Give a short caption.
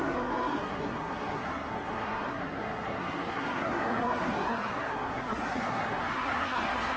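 City street traffic, with vehicles passing in repeated swells and fades.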